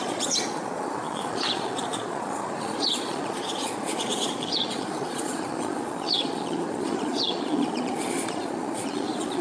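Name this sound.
songbird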